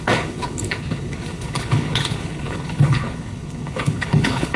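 A handful of irregular sharp taps and clicks on a wooden floor as a cat and a capuchin monkey play with a stick-like toy wand, the loudest near the end.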